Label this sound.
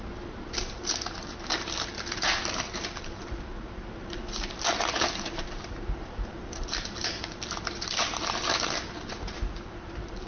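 card pack wrapper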